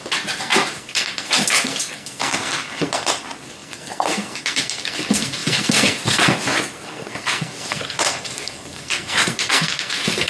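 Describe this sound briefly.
Basset hound puppy eating from his food bowl on a hard floor: irregular clicks, knocks and chewing noises throughout.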